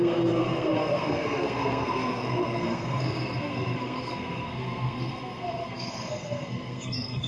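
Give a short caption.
Sydney Trains Waratah (A set) double-deck electric train pulling into the platform and slowing to a stop.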